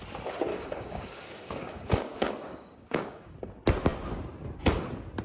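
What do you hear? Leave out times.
Star Trade F4 salute battery firing shot after shot.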